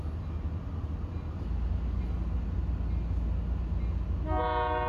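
Train rumbling along a street-running track, a steady low rumble. About four and a half seconds in, the locomotive horn starts a long blast, a chord of several tones.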